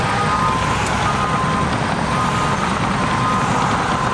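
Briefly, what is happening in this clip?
Cat D6K2 bulldozer working, its diesel engine running steadily under load with a whine that drifts slowly in pitch.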